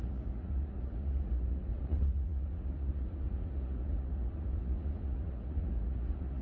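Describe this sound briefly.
Car driving, heard from inside the cabin: a steady low rumble of road and engine noise.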